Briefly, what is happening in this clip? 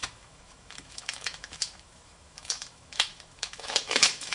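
Plastic lid film being peeled off a plastic tub of block mozzarella.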